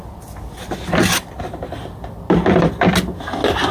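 Black plastic stackable strawberry pots knocking and scraping against each other as they are handled and stacked, with a few separate knocks and the loudest cluster a little past halfway.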